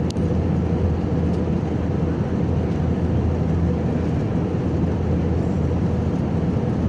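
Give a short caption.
Steady rush of jet engine and airflow noise inside an airliner cabin at cruise, with a low, even hum underneath.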